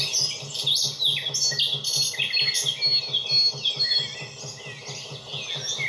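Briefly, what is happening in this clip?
Dense chorus of songbirds chirping and singing.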